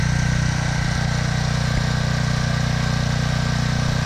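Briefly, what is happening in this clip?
Troy-Bilt 8000-watt generator's 15 hp Briggs & Stratton engine running steadily with its fuel shut off, burning the last of the gas out of the carburetor.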